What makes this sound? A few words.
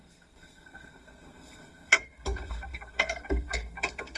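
boat knocks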